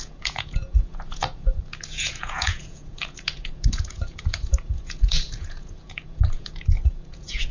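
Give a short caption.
Soft clicks and wet sounds as yogurt goes onto cream cheese in a glass bowl.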